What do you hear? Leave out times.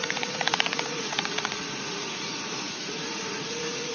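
Metal putty knife scraping and tapping body filler and hardener on a plastic mixing sheet.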